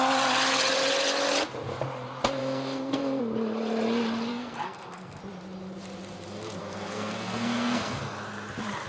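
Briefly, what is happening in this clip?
Nissan R35 GT-R's twin-turbo 3.8-litre V6 driven hard, its engine note climbing and dropping back again and again with gear changes and lifts.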